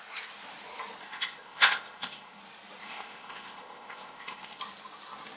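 A few light clicks and clinks as a washer and nut are put on a toilet's closet bolt by hand, the loudest about one and a half seconds in.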